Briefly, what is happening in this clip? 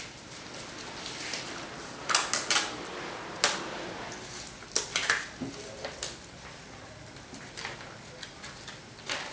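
Adhesive tape pulled off a desktop tape dispenser and torn on its cutter, with paper sheets handled and pressed down.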